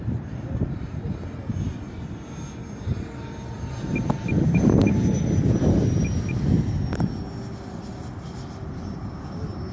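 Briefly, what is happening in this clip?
Electric ducted fan of a 90 mm RC F-104 Starfighter jet running in flight, a thin high whine that falls slowly in pitch over a rushing noise.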